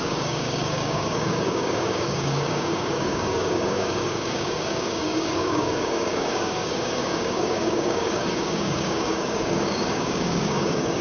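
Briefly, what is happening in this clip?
Hair dryer running steadily, a continuous even whooshing blow of air with no change in pitch.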